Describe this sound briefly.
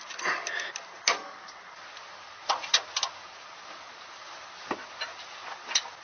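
Sharp metallic clicks of a ratchet wrench on the crankshaft pulley bolt, scattered singly and in short runs, as the 5.7 V8 is turned over by hand.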